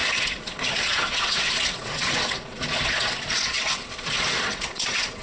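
Clams in their shells clinking and scraping against one another and the pan as they are stirred in sauce with a spatula, in irregular rattling strokes.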